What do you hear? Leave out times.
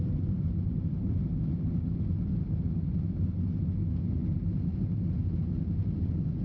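Steady low cabin roar of an Airbus A320-family jet's engines and airflow during the climb after takeoff.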